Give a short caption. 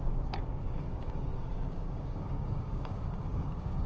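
2003 Toyota Tacoma pickup driving, heard from inside the cab: engine hum over steady tyre and road noise.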